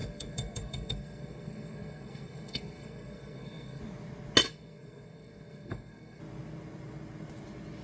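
A wire whisk clinking rapidly against a glass mixing bowl of thick batter for about a second. Then two single sharp clinks, the louder about halfway through, as a steel-rimmed lid is set over the bowl, all over a faint steady hum.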